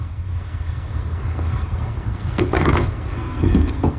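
Phone handling noise over a steady low rumble, with a loud burst of rustling and bumping just before three seconds in and a shorter one near the end, as the phone is carried from the dashboard to the rear seat of a pickup cab.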